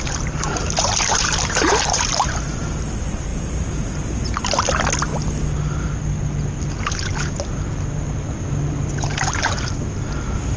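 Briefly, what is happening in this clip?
Water splashing as a hooked striped bass thrashes at the surface and is handled at the water's edge.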